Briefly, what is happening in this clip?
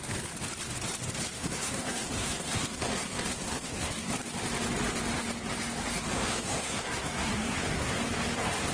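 Machinery of a garbage sorting and recycling line running, including a conveyor belt carrying mixed refuse.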